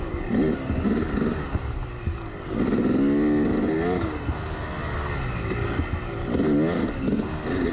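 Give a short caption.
Two-stroke Yamaha dirt bike engine revving up and dropping off again and again as the rider works the throttle and gears along a trail.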